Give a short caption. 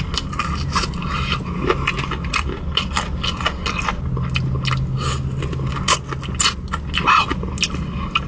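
Close-up chewing and eating mouth sounds as a fried chicken drumstick is gnawed down to the bone: a dense run of sharp clicks, crunches and smacks.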